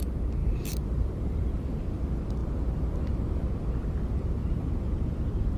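Steady low rumble of wind buffeting the microphone, with two short high hissing sounds about half a second and half a second in.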